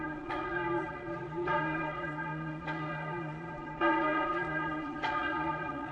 munich, 2008, marianplatz bells, invisisci